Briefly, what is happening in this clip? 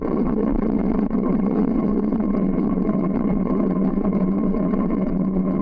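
A bike in motion: a loud, steady running hum with a noisy rush over it.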